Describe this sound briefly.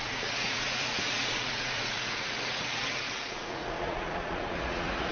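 Steam locomotive sound: a steady hiss of steam over a low hum.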